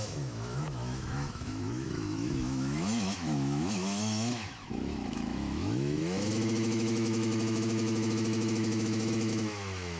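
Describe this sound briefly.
Enduro dirt bike engine revving in short blips.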